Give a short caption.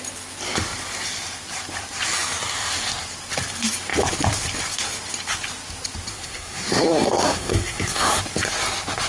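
Bone folder rubbing and scraping over fabric-covered chipboard, pressing the fabric into the spine groove so it sticks, with scattered light taps.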